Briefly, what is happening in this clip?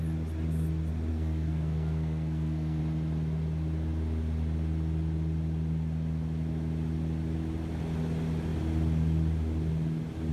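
Turboprop airliner's engines and propellers droning steadily in flight, heard from inside the passenger cabin: a loud, low, even drone that pulses in and out at times.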